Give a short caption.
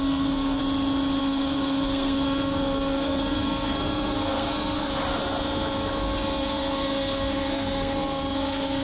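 Bio-waste handling machinery running: a walking-floor feeder and screw conveyor giving a steady hum, with scraping and rustling as moist leafy waste is pushed into the turning screw.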